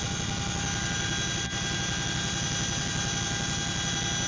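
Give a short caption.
Boeing CH-47 Chinook tandem-rotor helicopter in flight, heard from inside its cabin: a steady, loud low rumble with a steady high whine over it.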